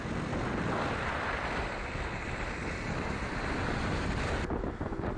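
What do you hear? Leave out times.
Wind blowing over the microphone of a camera mounted on the outside of a moving car, mixed with the car's engine and tyre noise.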